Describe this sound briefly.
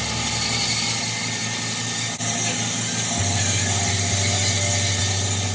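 Bandsaw running steadily as its blade cuts into a woody banksia seed pod.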